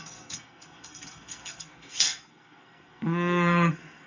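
Light clicking and rattling of small metal toaster parts being handled, with a sharper click about two seconds in. Near the end, a short, level-pitched "hmm" from a man deliberating.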